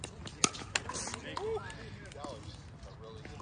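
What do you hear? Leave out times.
Pickleball paddles striking a plastic ball and the ball bouncing on the hard court: sharp, irregularly spaced pops.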